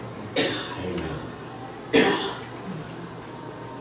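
A person coughing twice, two short sharp coughs about a second and a half apart.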